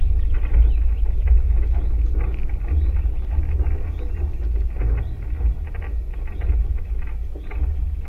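A wooden may pole and its tensioned wires heard through contact microphones: a steady deep rumble of vibration with irregular small creaks and ticks several times a second.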